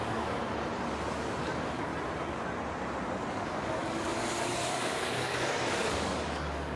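Road noise from a car driving along a city street: a steady hiss of tyres and wind with a low engine hum, swelling for a couple of seconds past the middle.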